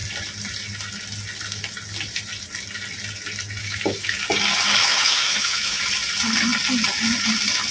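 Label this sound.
frying food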